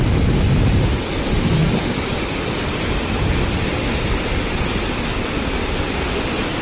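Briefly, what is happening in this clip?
Floodwater from an overflowing lake rushing over a spillway in churning white rapids: a loud, steady rush of water.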